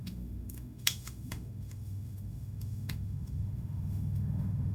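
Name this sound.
phone parts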